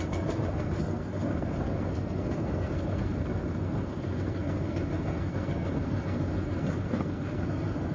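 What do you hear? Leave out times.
The small engine of a motorized railcart running steadily as the cart rolls along the rails.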